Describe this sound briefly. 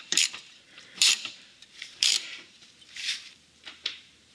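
Ratchet wrench clicking in short strokes as it runs a nut onto the gear-linkage bolt.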